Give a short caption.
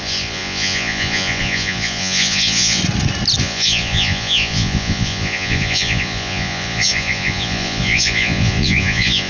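Purple martins chirping: a continuous stream of short, quick chirps.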